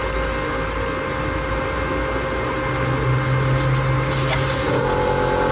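Airbrush spraying: a low steady hum comes in about three seconds in, and a steady hiss of air from the airbrush starts just after four seconds, growing louder about a second later. The thick burnt brown-red paint is only just beginning to come out of the airbrush.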